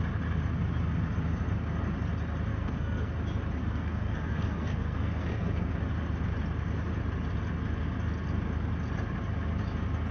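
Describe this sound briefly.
Diesel semi-truck engine running steadily at low revs.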